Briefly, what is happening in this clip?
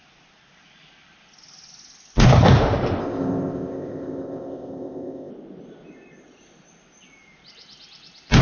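Three shots from a Browning Gold 10-gauge semi-automatic shotgun firing 3½-inch magnum slugs.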